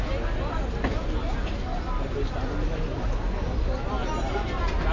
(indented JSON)
{
  "title": "Sao Paulo, Praca da Liberdade near subway entrance",
  "latitude": "-23.56",
  "longitude": "-46.64",
  "altitude": "775",
  "timezone": "Europe/Berlin"
}